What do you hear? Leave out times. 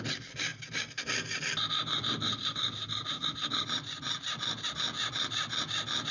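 Jeweler's saw blade rasping up and down through thin metal sheet in fast, continuous strokes, piercing out the background of an engraved pendant design. A ringing whine rides on the strokes and changes pitch a few times as the cut moves.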